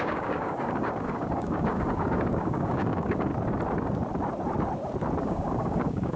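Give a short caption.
Wind buffeting the microphone in a loud, steady rumble.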